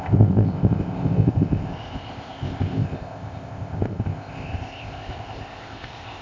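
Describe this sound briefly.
Small electric motor of an RC model boat whining faintly as it runs in at low throttle.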